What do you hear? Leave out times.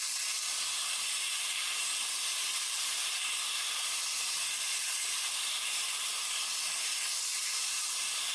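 Steady rush of air from a handheld cleaning nozzle held over a laptop's heatsink fins, blowing out dust.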